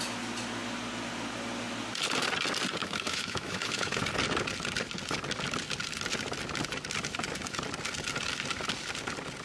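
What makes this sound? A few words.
door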